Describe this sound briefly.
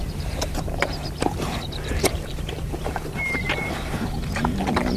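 Lionesses and cubs feeding on a fresh kill: scattered faint crunches and clicks of tearing and chewing.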